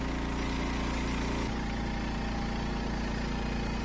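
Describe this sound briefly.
Frontier OS27 portable bandsaw mill running, its small petrol engine driving the band blade through a Douglas fir log.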